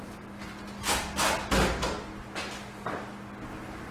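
Hands working on a wooden interior door: a few short scuffing strokes about a second in, a soft thump near the middle, then a couple of lighter scuffs.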